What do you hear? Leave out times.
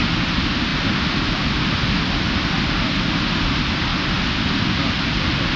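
Waterfall pouring steadily into its pool: a constant, even rush of falling water.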